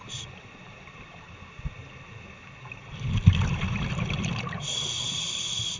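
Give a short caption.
Scuba diver breathing through a regulator underwater.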